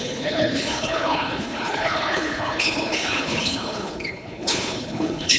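Badminton rally: sharp racket strikes on a shuttlecock at irregular intervals, the loudest near the end, over steady background chatter echoing in a large hall.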